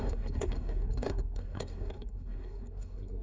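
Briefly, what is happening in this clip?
Small items being handled inside a car cabin: a few sharp clicks and light rattles.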